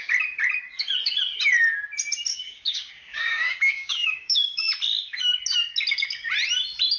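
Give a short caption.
Chestnut-capped thrush (anis kembang) singing loudly and without let-up: a continuous stream of rapid, varied whistled phrases and chirps, with hardly a pause.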